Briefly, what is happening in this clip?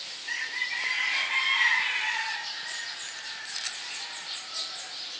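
Chickens clucking and a rooster crowing, in several separate calls.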